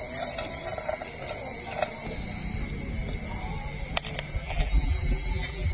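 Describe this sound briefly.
Steady high-pitched drone of night insects.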